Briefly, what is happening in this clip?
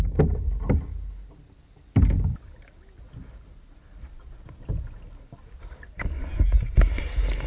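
Kayak paddling close to a camera mounted on the kayak.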